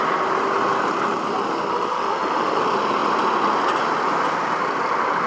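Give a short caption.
Boeing 777's twin GE90 turbofan engines at takeoff thrust through the takeoff roll and lift-off.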